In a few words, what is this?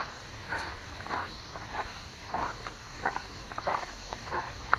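footsteps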